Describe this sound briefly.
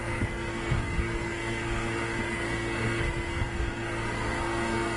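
ClimateMaster water-source heat pump running in heating mode, a steady compressor hum, with a hiss of R-22 vapor flowing through the manifold gauge set into the suction-side service port.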